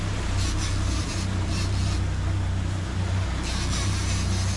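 Quad outboard engines on a center-console boat running steadily under way: a low, even drone over the rush of water along the hull and wake, with a few brief louder swells of water noise.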